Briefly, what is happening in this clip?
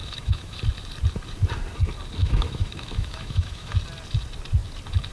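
Mountain bike rolling down a dirt trail.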